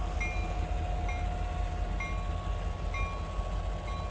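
Diesel freight locomotive rolling with a steady low rumble as it pushes a wrecked semi-truck along the track after hitting it at a crossing. A steady metallic whine runs through it, and a bell rings about once a second.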